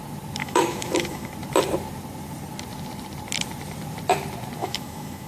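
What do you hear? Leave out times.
Hard kitchenware being handled and set down: a scattered series of sharp clinks and knocks.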